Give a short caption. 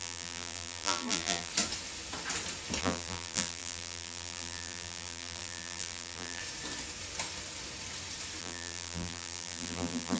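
Diced pancetta sizzling in a skillet, a steady frying hiss, with scattered sharp clinks and knocks from a utensil stirring pasta in a pot.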